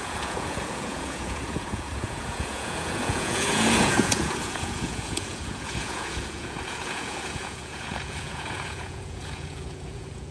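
Land Rover Discovery 4 driving through a muddy puddle: engine running and tyres splashing through water, loudest about three and a half seconds in, then fading as it drives away.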